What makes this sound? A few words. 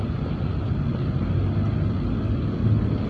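tram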